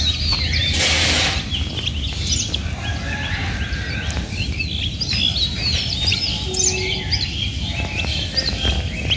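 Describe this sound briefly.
Outdoor ambience: scattered small bird chirps over a steady low rumble, with a few short rustles.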